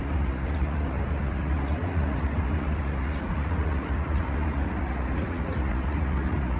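Steady outdoor background noise with a low rumble.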